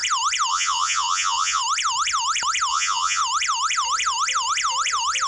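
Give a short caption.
HOMSECUR LD02-4G alarm panel's built-in siren sounding an intrusion alarm, set off by a door sensor opening while the system is armed. It is loud and shrill.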